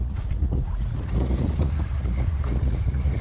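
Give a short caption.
Wind buffeting the camera microphone in a steady low rumble, with frequent small slaps of choppy water against the kayak's hull.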